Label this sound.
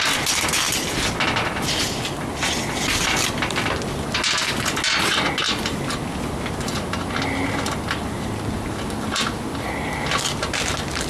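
tape measure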